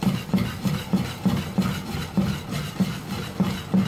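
Wire whisk stirring a thick ube and coconut-milk batter in a stainless steel saucepan, its wires knocking against the pan in a steady rhythm of about three strokes a second.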